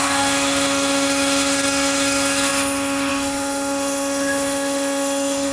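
ino Machinery XP 7000 CNC profile machining centre milling an aluminium profile: a steady spindle whine with a loud hiss of cutting and coolant spray that eases about two and a half seconds in.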